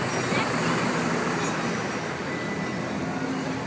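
Steady city street noise of traffic and a crowd of onlookers, with a short, loud knock about a third of a second in.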